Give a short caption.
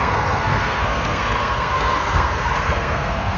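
Road traffic.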